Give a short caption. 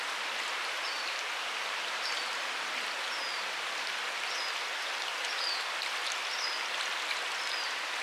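Steady rush of flowing river water.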